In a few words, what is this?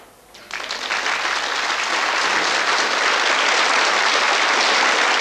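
applause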